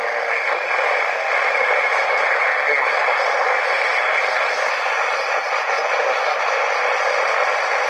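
Portable radio's small speaker giving out a steady, thin static hiss, with no clear station coming through.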